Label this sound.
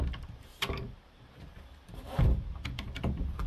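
thud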